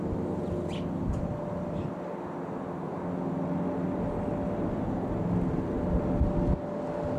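Jabiru UL-450 light aircraft's engine and propeller droning steadily overhead, with wind buffeting the microphone and a thump about six seconds in.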